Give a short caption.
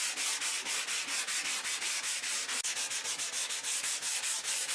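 Sandpaper on a hand sanding block rubbing over body filler on a car fender, in quick back-and-forth strokes broken by a few short pauses. It is a light pass with 180-grit paper to smooth out the coarser scratches.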